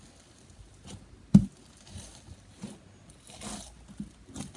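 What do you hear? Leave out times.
Hands squishing, poking and stretching a blue foam-bead slime, giving irregular crackles, pops and small sticky clicks.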